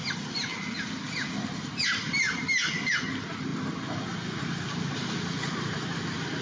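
A run of short, high, squeaky calls, each falling in pitch: four faint ones, then about five loud ones in quick succession about two seconds in, over a steady low hum.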